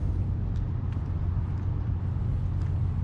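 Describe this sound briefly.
Steady low engine rumble.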